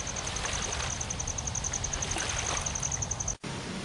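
A steady rushing noise with a rapid, high-pitched pulsing trill of about ten pulses a second. Both cut off suddenly about three and a half seconds in, leaving quiet room tone.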